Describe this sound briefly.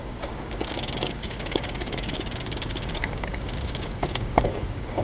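Hand work in a car's engine bay: scattered light clicks and knocks.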